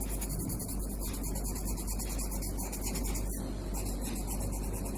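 Dark green colouring pen rubbing quickly back and forth on sketchbook paper as a drawing is coloured in, a fast steady scratching over a low hum.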